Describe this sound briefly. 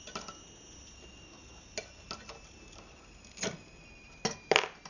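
Butterfly 828 kerosene pressure lantern burning with a thin, high whistle that slowly falls in pitch.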